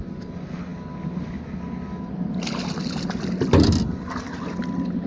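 Steady low hum from the fishing boat, with rustling and a thump about three and a half seconds in as the angler shifts and bends down toward the boat floor; the thump is the loudest moment.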